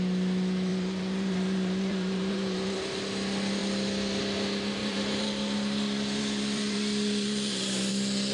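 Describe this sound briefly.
Turbocharged diesel engine of a pro stock diesel pulling truck at high revs under load, its pitch wavering.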